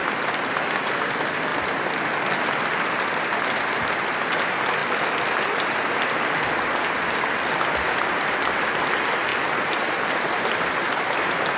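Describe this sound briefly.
Audience applauding steadily in a large reverberant church, a dense, even wash of many hands clapping.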